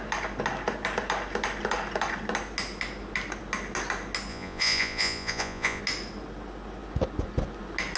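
Metal spoon stirring a drink in a ceramic mug, clinking against the inside about three to four times a second, with a short pause past the middle before it starts again.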